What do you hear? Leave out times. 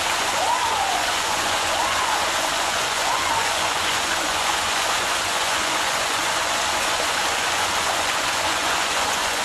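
Steady rush of running water.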